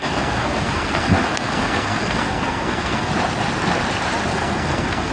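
Grey mud churning in a mud volcano's crater pool, a steady rushing noise.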